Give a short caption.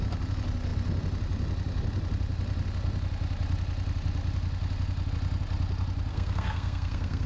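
BMW F 850 GS motorcycle's parallel-twin engine running at a steady engine speed while being ridden.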